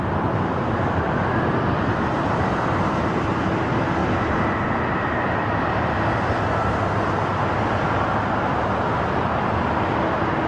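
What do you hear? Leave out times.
Jet airliner engines running at an airport.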